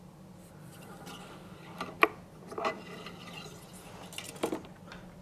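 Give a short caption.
Steel cleaning rod being worked through a .22 rifle's bore with a dry patch: faint scattered clicks and scrapes of the rod against the action.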